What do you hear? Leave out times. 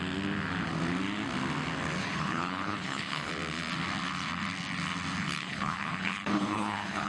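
Motocross bike engines revving hard and dropping back over and over as riders race past, with the pitch climbing and falling through the gears. The sound jumps abruptly a few times.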